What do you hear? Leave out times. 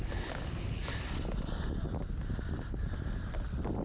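Mountain bike rolling fast down a dirt trail: wind buffeting the bike-mounted camera's microphone, tyres running over packed dirt, and frequent clicks and rattles from the bike over bumps.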